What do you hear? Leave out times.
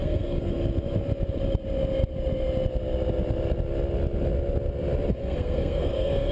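BMW 650GS motorcycle engine running under way, its pitch rising and falling with the throttle, over a steady low rumble of wind on the bike-mounted camera.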